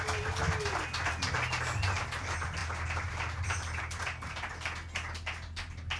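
A small audience clapping, the claps thinning out and dying away over several seconds.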